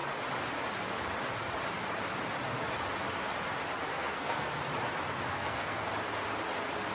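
Steady rain falling, an even hiss with no change in level, over a faint low hum.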